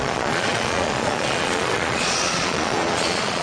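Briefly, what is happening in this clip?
Several 1/10-scale electric RC touring cars racing on a carpet track: the high whine of their electric motors rising and falling over and over as the cars accelerate and brake, over a steady rushing noise.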